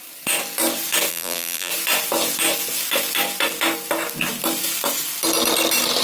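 Steel spoon scraping and knocking against a metal kadai as chopped onions are stirred and fried, with the oil sizzling underneath. The strokes come about four a second, each making the pan ring briefly, and turn louder and denser for the last second.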